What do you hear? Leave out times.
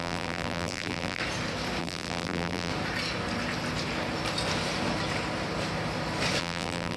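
Hitachi Zaxis 350 high-reach demolition excavator running with a steady diesel engine drone, broken by scattered sharp cracks and clatters as its crusher jaw breaks concrete at the top of the building.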